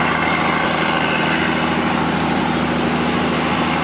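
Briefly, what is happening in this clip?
Steady drone of distant motor engines over a constant noise.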